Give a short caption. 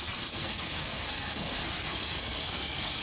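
High-pressure washer jet spraying water over a car's body, with the washer pump's steady hum underneath; the hiss swells as the jet hits the panels up close.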